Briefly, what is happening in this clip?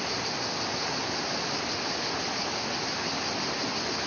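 Shallow river running over stones and small rapids: a steady rush of water.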